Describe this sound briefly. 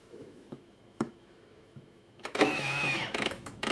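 Thermomix kitchen machine in dough-kneading mode working a bread dough.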